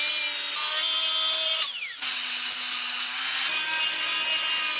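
Angle grinder with a cut-off wheel cutting through steel held in a bench vise: a steady high whine with a hiss of grinding. About two seconds in, the pitch falls briefly before the cutting whine resumes.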